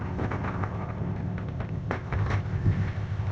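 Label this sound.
pickup truck engine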